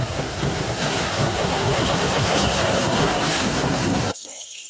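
Steam locomotive hauling passenger coaches past close by, the train rumbling over the rails. It cuts off abruptly about four seconds in.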